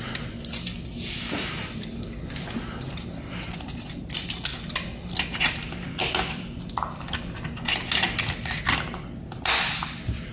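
Hard plastic clicking and tapping as a sensor-and-button module is handled and pressed into a plastic housing. The clicks come in scattered groups, busiest in the second half, with a longer rustle of plastic near the end.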